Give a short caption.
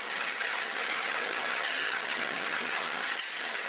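Stiga table hockey game in play: a continuous rattling clatter of the metal player rods being spun and pushed, with rapid clicks and knocks of the plastic figures and puck.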